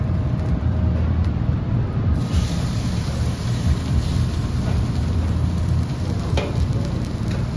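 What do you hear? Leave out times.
Food frying on a steel teppanyaki griddle.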